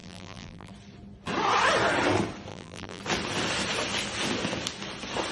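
Fabric carry bag being pulled off a rolled, plastic-wrapped Wakefit memory foam mattress. About one and a half seconds in there is a loud scraping burst lasting about a second, then uneven rustling and scraping of fabric and plastic with small clicks.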